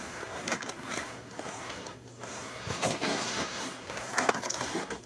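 Footsteps of a person walking, uneven soft thuds with some rustling in between.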